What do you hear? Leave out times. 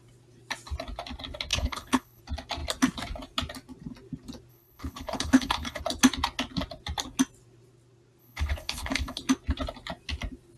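Typing on a computer keyboard.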